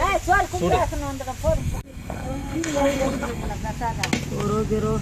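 People talking, with a short break near the middle, and a single sharp clank about four seconds in, typical of a metal spatula striking the rim of a large aluminium cooking pot.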